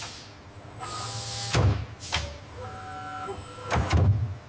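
Three heavy clunks like a car door being shut or latched: one about two seconds in, one half a second later, and the loudest about four seconds in. Between them sit a faint machine hum and a thin high whine.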